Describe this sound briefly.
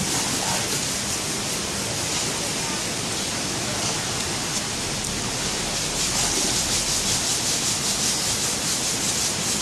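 Steady rush of a shallow, rocky river flowing over stones.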